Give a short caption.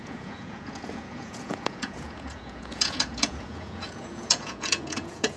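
Ratchet wrench clicking in short, irregular runs, with small metallic clinks, as it turns the centre bolt holding the blade of an upturned rotary lawnmower.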